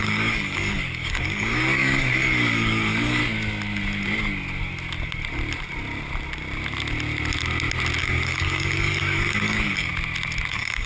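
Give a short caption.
Honda TRX90 quad's small single-cylinder four-stroke engine being ridden hard, its pitch rising and falling again and again with the throttle, under a steady rushing hiss.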